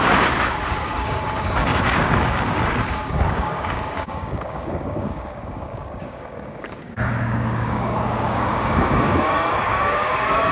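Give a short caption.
Wind rushing over the microphone on a moving Talaria Sting R electric dirt bike.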